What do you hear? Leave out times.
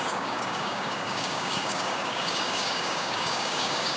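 A huge flock of birds calling all at once: a dense, continuous din of many overlapping short chirps. A faint steady high whine runs through most of it.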